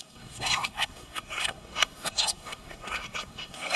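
Audio rewinding at high speed, as a tape-rewind effect: a fast run of short, squeaky, chattering fragments of sped-up voices.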